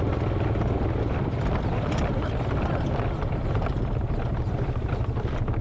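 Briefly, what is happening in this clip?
ATV engine running steadily while driving over grass, with a strong low hum.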